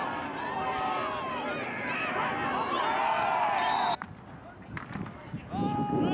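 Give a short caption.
Many overlapping voices of players and spectators calling out at a football game.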